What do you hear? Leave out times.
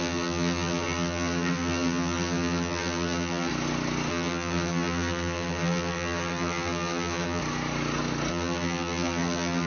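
Mini power tiller's small single-cylinder four-stroke OHV engine running steadily under load as the tiller cultivates the soil.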